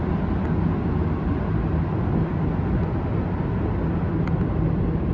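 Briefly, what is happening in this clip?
Rubber-tyred Montreal Metro train running into a station and slowing to a stop, heard from inside the car as a steady running noise with a low motor hum.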